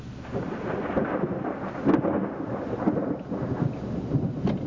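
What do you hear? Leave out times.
Rolling thunder from a severe thunderstorm.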